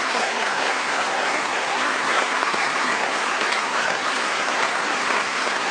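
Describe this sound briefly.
A large concert audience and the orchestra on stage applauding, a dense, steady clapping that holds at one level throughout.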